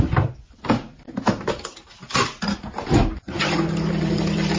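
Plastic portable mini washing machine being pulled out from under a cabinet and set down: a run of knocks, scrapes and bumps. About three seconds in, a steady hum takes over.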